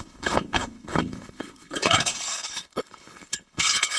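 A gloved hand brushing and scraping snow off a black plastic well cap in short strokes, with knocks and clinks as the plastic cover is handled and opened. A longer, louder scrape comes near the end.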